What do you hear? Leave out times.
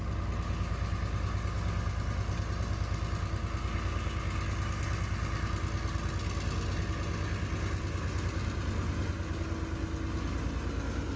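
TasRail TR-class diesel locomotive moving slowly.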